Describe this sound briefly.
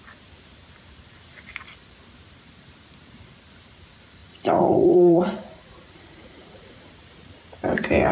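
A few light clicks of a hard plastic capsule being handled and popped open.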